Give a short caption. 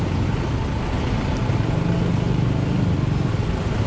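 Steady city street traffic noise: a continuous wash of passing cars and engines, heard from a moving bicycle.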